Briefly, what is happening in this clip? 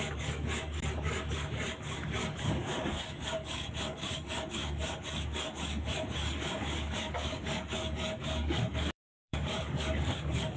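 Wooden deck planks being sawn by hand.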